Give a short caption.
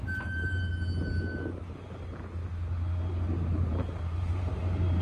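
Heavy diesel truck engines running.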